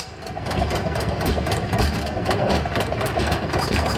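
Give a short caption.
Red Deutz stationary engine running with a steady low chugging.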